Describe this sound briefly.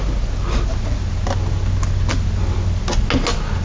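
Light, scattered clicks and taps of a paper card and plastic stamping platform being handled.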